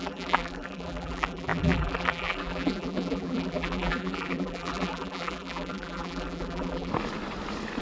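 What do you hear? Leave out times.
Mountain bike riding a rocky gravel trail: steady tyre noise on grit and stone with frequent rattling clicks and knocks from the bike, and wind on the camera microphone.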